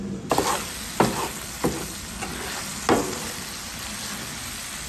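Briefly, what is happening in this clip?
Diced vegetables sizzling in a frying pan while a wooden spoon stirs them, knocking and scraping against the pan several times.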